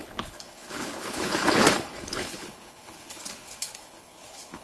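Rustling and scraping of a nylon mesh fish bag being handled as a freshly caught carp is put away in it, loudest about two seconds in, followed by a few faint clicks.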